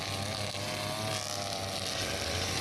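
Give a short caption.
Backpack brush cutters running at high revs, their spinning nylon line cutting grass. The engine note is steady, wavering slightly in pitch as the machines are swung.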